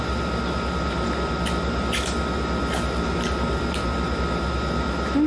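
Room air conditioner running, a steady hum and hiss that makes the room noisy. A few soft clicks of chewing sound over it, and a brief hummed 'mm' comes near the end.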